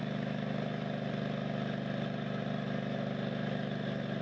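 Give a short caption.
Craftsman DYT 4000 riding mower's engine running steadily while the tractor drives along.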